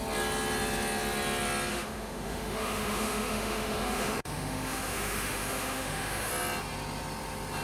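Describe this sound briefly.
Woodworking planer running with a steady machine drone, shaving a thick solid-wood slab as it is fed through.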